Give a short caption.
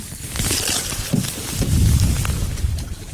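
A walleye let go over the side of a boat, splashing into the lake, with a few sharp knocks against the boat and low wind and water noise.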